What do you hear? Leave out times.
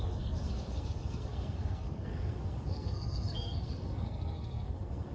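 Small birds chirping in short repeated series and trills.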